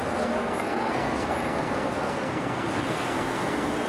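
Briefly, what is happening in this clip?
Steady street traffic noise, with people talking faintly in the background.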